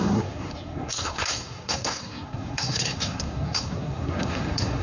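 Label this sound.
tent poles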